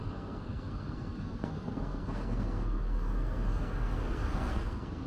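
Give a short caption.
Street traffic noise.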